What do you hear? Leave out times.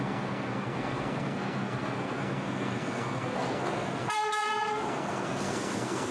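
R62A subway train running through the station without stopping, passing close by with a loud, steady rumble.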